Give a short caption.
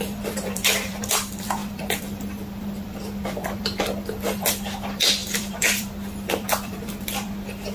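Close-miked eating sounds: spicy fire noodles slurped and chewed, and sauced fried chicken bitten and chewed, making an irregular run of sharp wet clicks and smacks. A steady low hum runs underneath.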